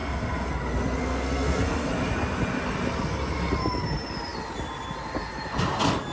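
Caterpillar 992C wheel loader working: its diesel engine runs under load with a steady low rumble and a faint whine as the raised bucket is tipped into a dump truck. About five and a half seconds in there is a louder rattle as the load goes into the truck.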